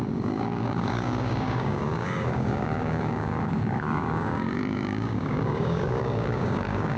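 Several pit bike engines racing together, their pitches rising and falling and overlapping as the riders open and close the throttle through the corners.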